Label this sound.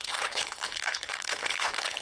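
trading cards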